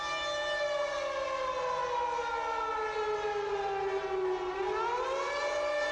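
A siren-like wail that slides slowly down in pitch and then swings quickly back up, over a steady sustained chord.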